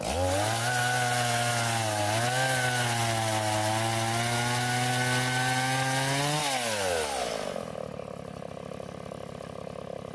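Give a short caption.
Stihl MS 170 chainsaw, a small two-stroke, at full throttle cutting through a log, its pitch sagging as the chain bites into the wood. It drops back to idle.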